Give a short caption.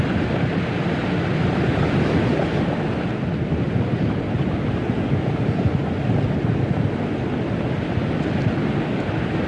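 Steady wind buffeting the microphone over the rush of the sea, recorded on the deck of a moving ship.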